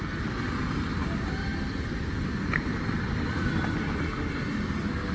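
Steady city street traffic noise: cars running along the road, with a constant low rumble.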